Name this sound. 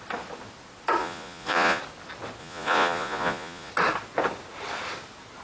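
plastic panel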